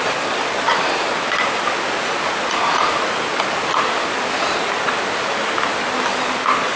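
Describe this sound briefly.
Scattered small clicks and taps of a motorcycle mirror's glass and plastic housing being handled and worked at the edge with a wooden stick.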